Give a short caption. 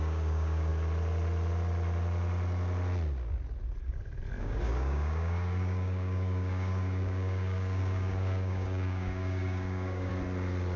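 Vittorazi Moster 185 single-cylinder two-stroke paramotor engine, freshly started, running steadily at low revs.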